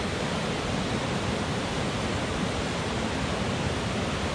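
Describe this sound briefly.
River rapids.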